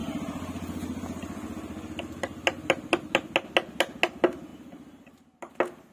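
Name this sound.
hammer and chisel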